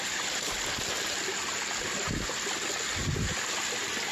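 Water of a pondless waterfall running steadily over rocks, with two dull low thumps a little past halfway.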